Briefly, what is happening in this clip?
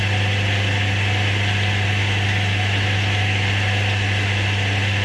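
Hoover DynamicNext washing machine on a spin cycle: a steady motor hum with a thin, even whine.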